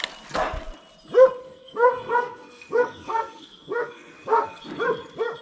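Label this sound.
dog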